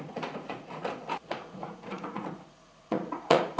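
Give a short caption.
Screwdriver and hands working on the plastic back cover of an LED TV: a run of small clicks and rattles as the Phillips screws are undone.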